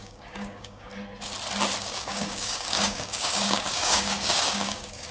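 Plastic bubble-wrap and bag packaging crinkling and rustling as it is handled, loudest in the middle of the stretch.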